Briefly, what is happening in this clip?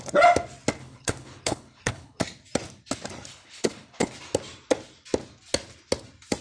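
A pestle pounding in a mortar, crushing lumps of kamangyan resin and incense toward a powder.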